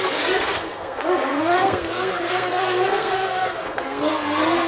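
Nissan Silvia S15 drift car's engine revving hard, its pitch swinging up and down again and again through the slide. Under it is the steady hiss and squeal of the rear tyres spinning sideways and smoking.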